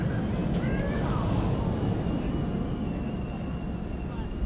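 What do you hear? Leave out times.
Raging Bull steel hyper coaster train rumbling along its track.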